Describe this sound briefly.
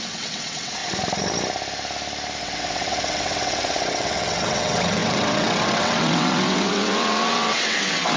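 Car engine breathing through an unfiltered Weber 40 IDF twin-choke carburettor, heard at the open intake.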